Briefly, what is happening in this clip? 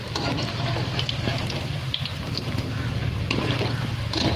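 Moringa-leaf bondas deep-frying in a kadai of hot oil: a steady sizzle full of small crackles and pops. A wire spider skimmer works the fritters, with occasional metal clicks.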